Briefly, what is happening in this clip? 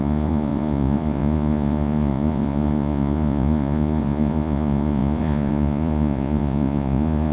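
Steady low rumble of an idling vehicle engine, even throughout.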